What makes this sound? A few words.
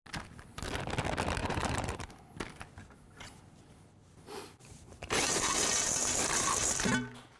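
drill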